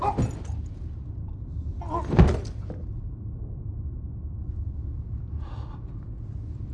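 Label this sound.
thud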